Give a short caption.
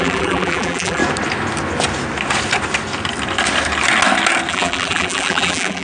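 Skateboard knocking and clacking on brick paving as it is stomped, flipped up and set down in freestyle tricks.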